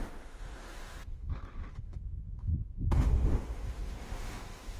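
Two splashes of people jumping from a rock ledge into the sea, about three seconds apart, each followed by a second or two of spray rushing back onto the water.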